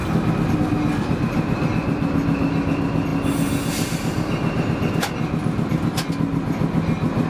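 Passenger train rolling slowly along the rails: a steady rumble with a faint high wheel squeal, and a couple of sharp clicks from the track about two thirds of the way in.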